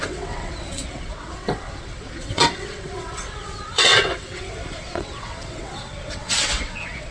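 Metal lid of a kadai lifted off and set down with clinks and one loud clank about three and a half seconds in.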